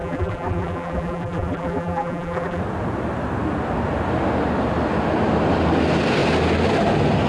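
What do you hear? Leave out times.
Street traffic noise.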